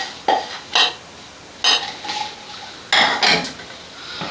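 Metal spoon knocking and scraping against a stainless steel saucepan and glass bowl while thick semolina porridge is scooped out: about six sharp clinks, some with a short ring.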